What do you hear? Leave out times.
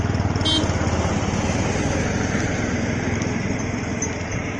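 A vehicle engine running with a low, rapid pulse that slowly fades.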